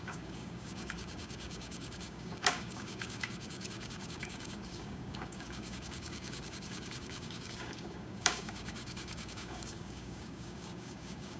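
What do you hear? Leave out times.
Steel letter stamps clicking and clinking against one another and the steel bench top, a handful of sharp separate clicks, with steel wool scrubbing on a stamp between them.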